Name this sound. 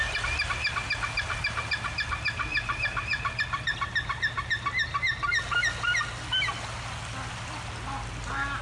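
gull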